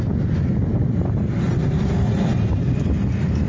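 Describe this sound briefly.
Road traffic passing beneath a footbridge: cars, vans and trucks running by in a steady stream, their engine notes rising and falling as they pass.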